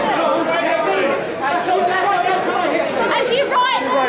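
Overlapping chatter of several people talking at once in a large hall, with no one voice standing clear.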